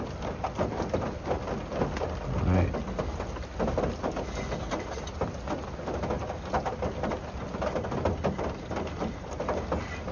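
Backpacking gas canister stove burning under a small pot of water: a steady hiss with an irregular patter running through it, and a soft thump about two and a half seconds in.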